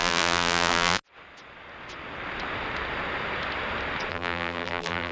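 Steady rain falling on forest foliage. About a second in it cuts off abruptly, then fades back in as a softer rain hiss with scattered single drips.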